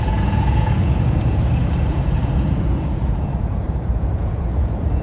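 Steady low rumble of motor vehicles and road traffic, with a faint whine that fades out in the first second or so.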